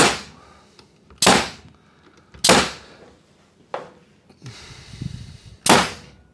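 Pneumatic stapler firing staples into the pine bottom bars of beehive frames: four sharp shots, three about a second and a quarter apart, then the fourth after a pause. Between them, a light click and faint rustle as the tool is moved along.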